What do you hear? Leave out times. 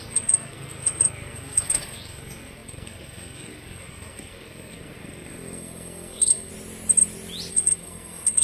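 Forest birdsong.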